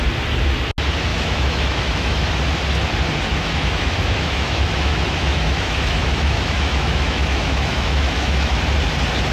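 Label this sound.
running water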